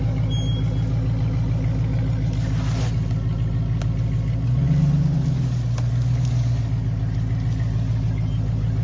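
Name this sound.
SUV engine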